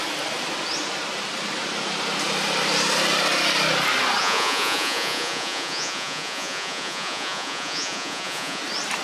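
Outdoor ambience with a motor vehicle passing at a distance: an engine hum that swells to a peak about three seconds in and then fades. Short high chirps repeat every second or so.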